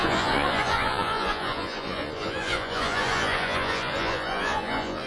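People laughing and chuckling, steadily throughout.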